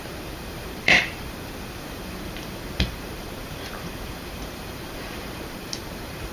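One sharp crack of hands striking together about a second in, then a much fainter click about two seconds later, over a quiet room.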